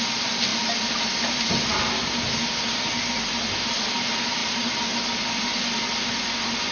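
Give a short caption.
Steam hissing steadily from BR Standard 4MT 4-6-0 No. 75078 as it stands at the platform, with a faint steady hum beneath.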